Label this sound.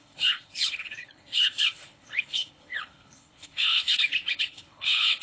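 shrike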